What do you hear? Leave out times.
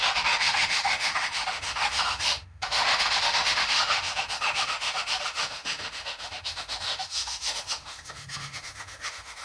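Hand sanding of a cracked plastic car bumper: rapid back-and-forth scratching rubs, broken by a few short pauses. The surface is being roughened so the body filler will stick.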